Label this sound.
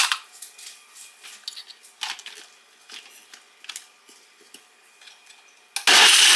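blender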